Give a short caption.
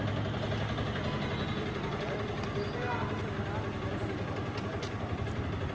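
People's voices talking in the background over a steady low engine-like hum.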